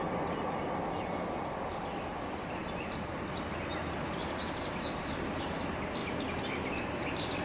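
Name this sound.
train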